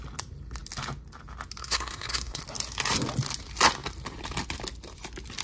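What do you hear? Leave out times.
Foil wrapper of a Panini Prizm basketball card pack being torn open and crinkled by hand: a run of tearing and rustling.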